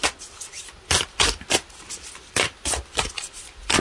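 Oracle deck cards being handled and shuffled: a string of soft, irregular snaps and taps.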